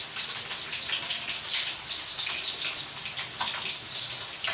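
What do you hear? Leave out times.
Food frying in oil in a wok.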